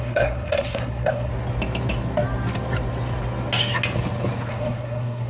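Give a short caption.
A long-handled metal spoon stirring chicken and coconut milk in a stainless steel pot, with irregular clinks, knocks and scrapes of metal on metal. A steady low hum runs underneath.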